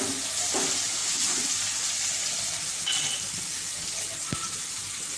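Onion, green chillies and turmeric sizzling steadily in hot oil in a pan while a spatula stirs them. There are two short clicks, about two and a half seconds in and again about a second and a half later.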